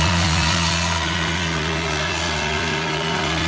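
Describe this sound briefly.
Dinli 90cc youth ATV engine running at a steady speed as it is ridden around.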